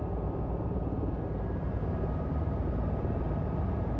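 Helicopter cabin noise: the steady, loud drone of the engine and rotor heard from inside the cabin, with a faint steady whine above it.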